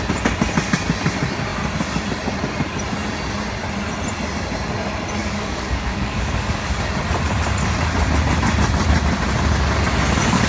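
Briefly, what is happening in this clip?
Freight train's tank cars and boxcars rolling past close by: a steady rumble of steel wheels on the rails, with wheels clicking rhythmically over rail joints.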